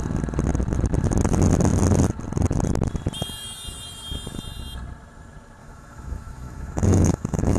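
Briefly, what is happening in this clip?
Wind buffeting and road noise on a camera riding a moving motorcycle, with the engine running underneath.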